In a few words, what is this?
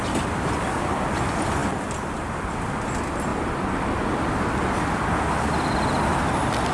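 level crossing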